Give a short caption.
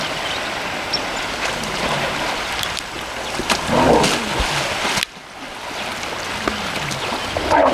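Water splashing and sloshing as African elephants wade and play in a pond: a steady rushing noise with scattered clicks and knocks.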